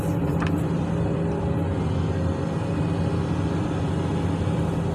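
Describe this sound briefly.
Heavy diesel engines of an excavator and a loaded dump truck running steadily.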